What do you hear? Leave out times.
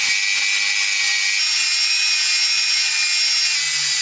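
An abrasive tool working a surface in separately cut passes.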